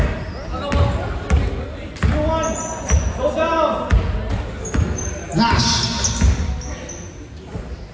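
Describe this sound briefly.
Basketball bouncing on a hardwood gym floor as players dribble, the knocks echoing in the large hall.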